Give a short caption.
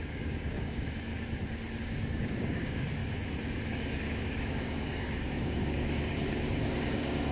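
DE 24000-class diesel-electric locomotive DE 24414 running as it hauls a freight train past, its engine getting louder as it comes closer.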